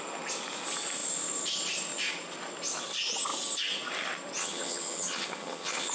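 A series of about five high-pitched animal calls, each rising sharply and then sliding down in pitch, spaced a second or so apart, over a faint steady high tone.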